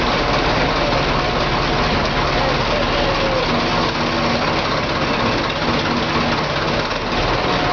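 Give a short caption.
Large forklift's engine running steadily at an even speed.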